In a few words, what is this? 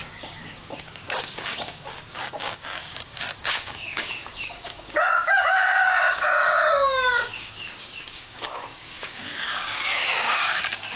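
rooster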